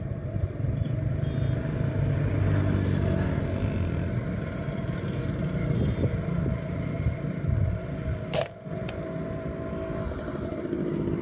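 A single sharp shot from a scoped rifle about eight and a half seconds in, followed half a second later by a fainter click. A steady motor-vehicle engine drone runs underneath.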